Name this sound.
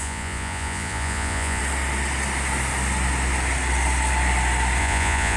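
truck engine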